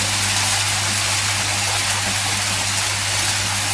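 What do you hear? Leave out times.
Aeration air pump humming steadily while air bubbles up through the koi pond filter chambers.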